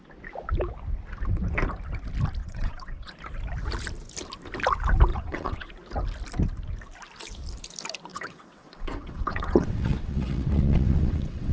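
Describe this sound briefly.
Canoe paddle strokes dipping and splashing, with water swishing and lapping along the wooden canoe's hull, in an uneven rhythm.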